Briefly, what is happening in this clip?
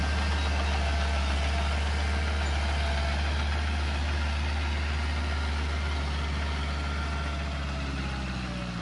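Heavy diesel engine of a bulldozer running steadily.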